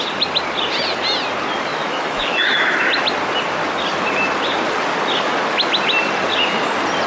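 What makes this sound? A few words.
waterfall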